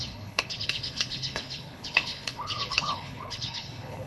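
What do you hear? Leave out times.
Birds chirping and trilling rapidly and high.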